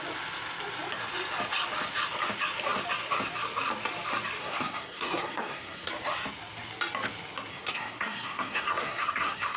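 Onion-ginger masala sizzling as it fries in oil, stirred with a spatula in a pot. From about one and a half seconds in, the stirring adds irregular scraping clicks against the pan.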